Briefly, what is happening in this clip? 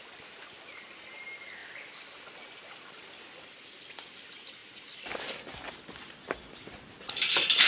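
Steady rush of a shallow, stony woodland stream.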